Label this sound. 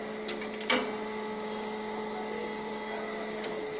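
stamping machine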